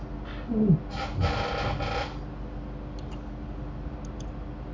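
A short falling murmur of voice, then a brief noise lasting about a second, then a few faint clicks, over a steady low hum.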